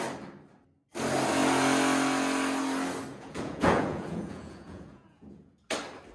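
Handheld pneumatic tool running for about two seconds on the bolts of a truck bed, a steady whine with hiss. A sharp knock follows a little later, and another comes near the end.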